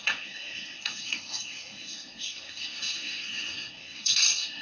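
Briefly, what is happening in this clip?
Scattered sharp clinks and knocks of a kitchen knife and dishes on the countertop while a bar of chocolate is cut and broken into pieces.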